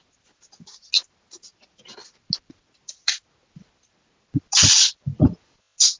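Art materials being handled on a table: scattered light taps and scratches, then a short, louder rustling hiss with a few soft thumps about five seconds in.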